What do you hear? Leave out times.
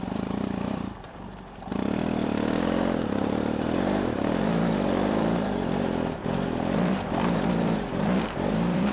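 BMW F800GS parallel-twin engine through a Metal Mule aftermarket exhaust, revved repeatedly in short blips. Later it runs steadily.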